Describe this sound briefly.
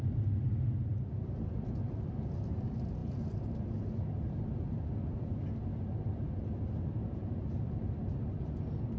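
Steady low cabin rumble of an Airbus A350-900 climbing out after takeoff: engine and airflow noise heard inside the cabin.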